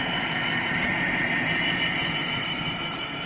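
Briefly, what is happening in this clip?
OO gauge model of an EWS Class 66 diesel running with DCC sound.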